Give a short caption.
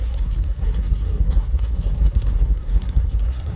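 Steady low rumble of a car driving through heavy rain, heard from inside the cabin.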